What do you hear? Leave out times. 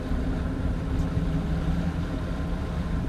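Sportfishing boat's inboard engines running steadily, a low drone with a couple of steady tones, over the hiss of churning water and wind.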